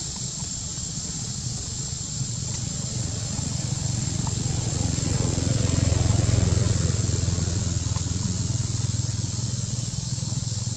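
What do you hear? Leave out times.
Outdoor ambience dominated by a steady, high-pitched drone of insects, over a low rumble.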